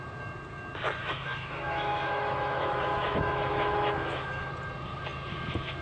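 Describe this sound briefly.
Diesel locomotive horn from a train still out of sight.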